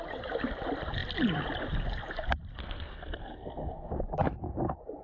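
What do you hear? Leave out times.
Water heard from underwater in a deep river pool: muffled gurgling and bubbling, with a few sharp knocks.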